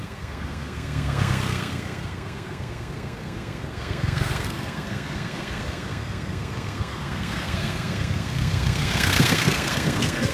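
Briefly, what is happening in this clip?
Street traffic.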